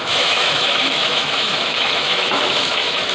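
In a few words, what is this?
frying food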